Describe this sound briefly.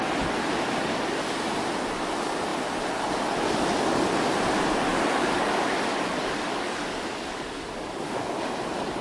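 Ocean surf.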